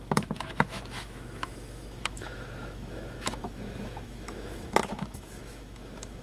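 Handling noise: irregular light clicks and taps, a dozen or so scattered through, over a faint steady low hum.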